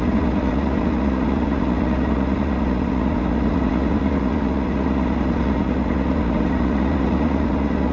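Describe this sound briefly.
AEG 8000 Series Lavamat washing machine on its final spin.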